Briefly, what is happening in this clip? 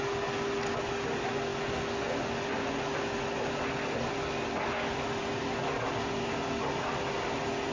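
A steady mechanical hum with a constant mid-pitched tone, and scattered light clicks and taps.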